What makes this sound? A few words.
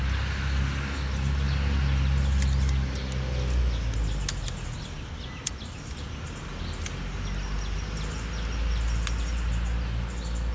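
bowsaw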